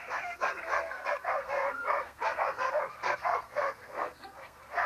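Sled dogs (huskies) barking and yipping in a rapid, continuous run of short calls, several a second.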